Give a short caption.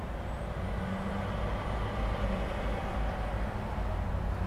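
Busy intersection traffic: cars and trucks passing in a steady low rumble of engines and tyres.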